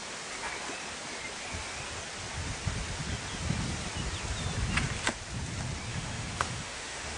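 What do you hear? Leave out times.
A steady hiss of outdoor noise.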